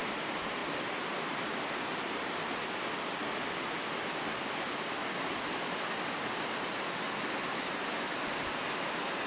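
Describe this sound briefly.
Waterfall: a steady, unbroken rush of water falling onto rock and into its pool.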